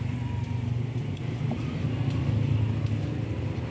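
Steady low rumble of a motor vehicle engine running, with faint ticks of a knife slicing a crystal guava.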